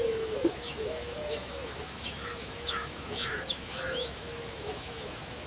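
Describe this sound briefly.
Spring birdsong: a dove coos in a steady run of low coos.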